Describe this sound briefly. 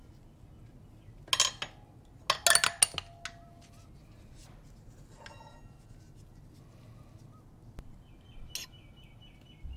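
Metal clinks and clicks as pliers and fingers work the retaining pin and brake pads out of a motorcycle rear brake caliper.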